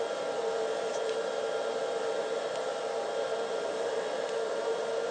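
Metal lathe running at a steady speed, an even motor whine with a strong single hum, while a taper is cut into the end of the spindle workpiece; a few faint ticks come through.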